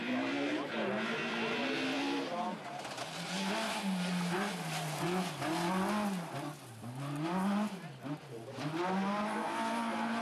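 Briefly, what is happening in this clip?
Peugeot 206 hillclimb car's engine under hard throttle close by, its note rising and falling again and again as the driver accelerates, lifts and changes gear through the turns. A hiss of tyres on the loose gravel surface runs under it.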